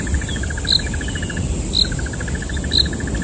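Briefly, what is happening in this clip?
Ambient bush sounds of insects and birds.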